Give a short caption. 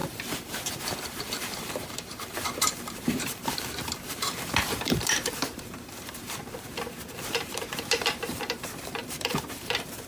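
Soft rustling and scratching of cotton fabric worked by hands, with small irregular clicks, as a nose wire is pushed into a stitched channel of a cloth face mask.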